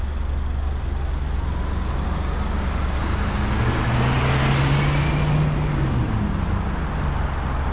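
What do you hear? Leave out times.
A car driving on city streets: steady engine and tyre noise, the engine hum rising and falling in pitch as it speeds up and slows.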